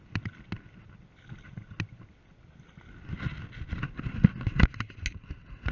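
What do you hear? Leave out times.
Lake water moving in and out over broken shoreline ice, the small ice pieces clicking and tinkling against one another, heard from a camera at the waterline.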